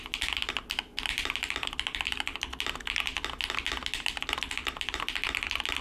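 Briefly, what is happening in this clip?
Fast, continuous typing on a Lin Works Whale75 mechanical keyboard with Gateron 8008 Ink linear switches on a polycarbonate plate and IFK Graen keycaps.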